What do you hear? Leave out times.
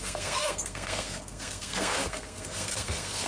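Zippers on a Victorinox Altmont Active Compact backpack being pulled along in about six short zips, the last two the loudest, with a few light clicks in between.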